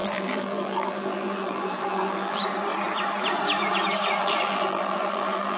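Roadside wildland ambience: a steady low hum under a drone of insects. About two and a half seconds in, a bird gives a quick run of about eight sharp, falling chirps.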